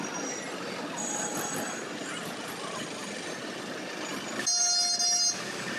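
Congested road traffic passing close: motorcycle and truck engines running slowly. A vehicle horn honks once, loud, for about a second, about three-quarters of the way in.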